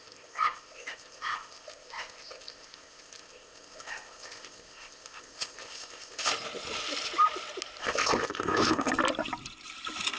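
An American pit bull terrier whines in a string of short, high yelps. About six seconds in, the water starts rushing and then churns loudly and bubbles, heard with the microphone underwater as the dog plunges into the pool.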